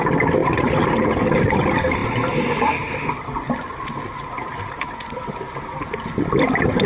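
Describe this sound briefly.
A scuba diver's breathing underwater through a regulator: four long stretches of exhaled bubbles gurgling and rushing. Quieter gaps with a faint hiss of inhaling lie between them.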